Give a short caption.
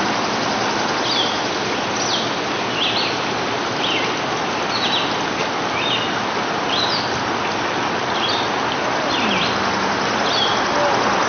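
Outdoor woodland ambience: a steady rushing background noise.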